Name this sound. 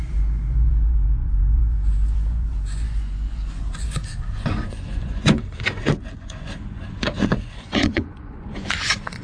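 handling noise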